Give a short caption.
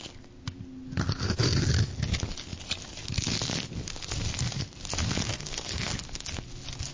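Crunchy dry soap bars being cut with a flat blade.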